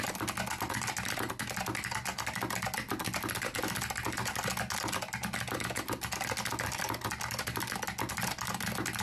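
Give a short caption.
Alps64 mechanical keyboard with click-modded Salmon Alps switches (White Alps click leaves) in a walnut case being typed on, with crisp clicky keystrokes.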